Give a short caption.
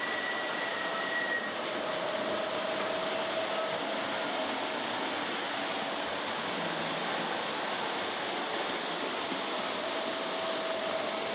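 O gauge electric model train running on its track layout: a steady whirring rumble of motor and wheels, with a few faint steady tones over it.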